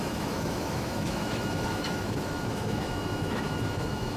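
Steady running rumble of the Swaraj Express passenger train, heard from on board, with a few sharp clicks from the wheels and track.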